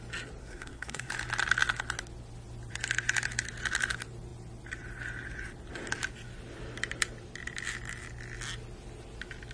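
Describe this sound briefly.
Compact plastic detangling hairbrush handled close up: irregular scratchy strokes of its bristles and nails, mixed with light clicks and taps on its plastic back.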